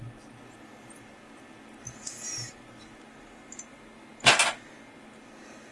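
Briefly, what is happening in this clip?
Small handling sounds at a fly-tying vise: a few short clicks and rustles from the tools and thread.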